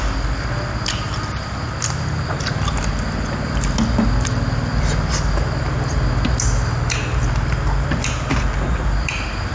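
A person eating roast chicken by hand: chewing, with sharp wet mouth clicks and smacks scattered irregularly, over a steady low background hum.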